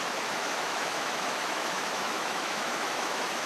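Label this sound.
waterfall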